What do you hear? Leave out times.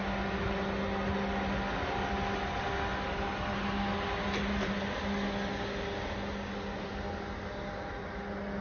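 Highway driving noise at speed: a steady rush of wind and tyre roar, with a steady droning hum from a heavy fire-rescue truck running alongside.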